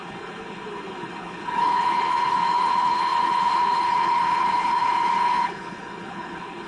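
A steady high-pitched tone comes in about one and a half seconds in, holds for about four seconds, and cuts off suddenly.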